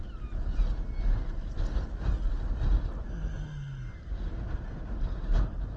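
Wind buffeting the microphone over water lapping and splashing against a sea kayak's hull, with a few short splashes. About three seconds in, a brief low tone falls in pitch.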